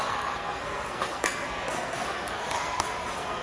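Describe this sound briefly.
Pickleball rally.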